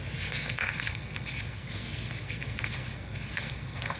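A few faint, scattered clicks and rustles of handling over a steady low hum. The sharpest click comes about half a second in.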